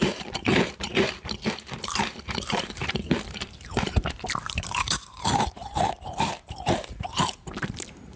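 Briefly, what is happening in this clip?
Close-miked crunching and chewing of Takis Intense Nacho rolled tortilla chips: dense, rapid crisp crunches as the chips are bitten and chewed, with brief softer gaps.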